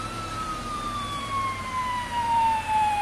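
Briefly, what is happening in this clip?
Fire engine sirens wailing: a quick downward sweep.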